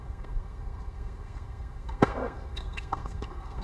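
A few sharp knocks of a tennis ball bounced on a hardcourt before a serve, the loudest about two seconds in, over a low steady rumble.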